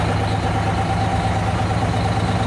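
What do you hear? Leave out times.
Heavy truck's diesel engine running steadily close by.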